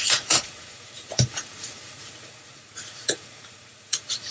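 Stiff picture flashcards and paper word cards being handled and shuffled: a series of short clicks and rustles, the sharpest in the first half second, then scattered smaller ones.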